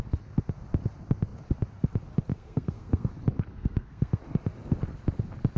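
Wind-driven chop slapping against the hull of a plastic fishing kayak: a fast, irregular series of dull knocks, several a second, over a steady rush of water.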